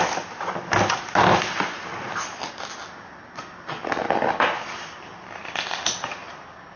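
Paper pages of a picture book rustling and crackling as the book is handled and a page turned, in several short bursts, the loudest about a second in.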